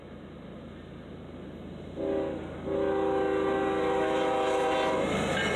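Norfolk Southern GE Evolution-series diesel locomotive sounding its air horn at a grade crossing: a short blast about two seconds in, then a long blast of about two seconds, the close of the crossing signal. Near the end the horn stops and the locomotive and its cars pass close by with a loud rumble.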